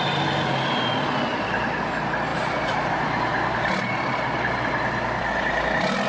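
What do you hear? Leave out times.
Truck engine running.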